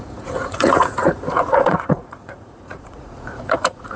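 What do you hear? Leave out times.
Plastic wiring-harness connectors being handled and pushed into a Mercedes C-Class SAM unit.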